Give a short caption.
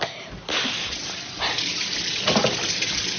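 A few light clicks and knocks.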